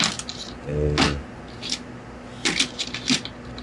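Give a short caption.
Scattered sharp clicks and light knocks as a wooden yardstick is shifted and set against the fabric on a cutting table.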